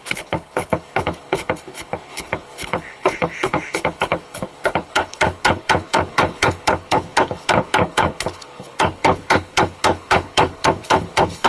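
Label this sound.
wood strikes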